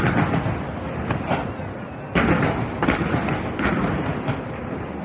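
Fireworks going off in volleys: two loud onsets of bangs about two seconds apart, each followed by a run of scattered bangs and crackle that dies down toward the end.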